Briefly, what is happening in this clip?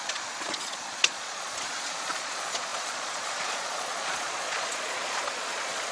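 Creek water rushing over rocks: a steady hiss that grows gradually louder.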